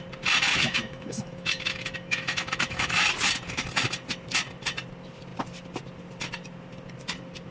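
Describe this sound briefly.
Chrome wire shelving being assembled.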